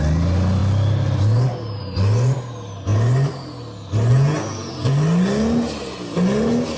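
An engine revved hard: one long climbing rev, then a run of short sharp revs, about one a second, each rising in pitch and dropping back.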